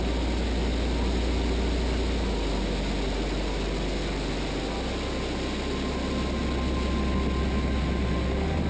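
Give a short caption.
In-car sound of the CN-Cobra RS4 race car's LS7 V8 running hard at speed, mixed with heavy wind rush over the open cockpit.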